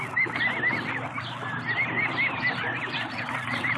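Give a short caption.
Mute swan cygnets peeping: short high calls in quick runs of three to six, again and again, over a steady low hum.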